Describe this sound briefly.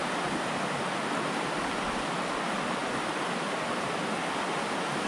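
Steady rush of a mountain stream's water flowing over rocks.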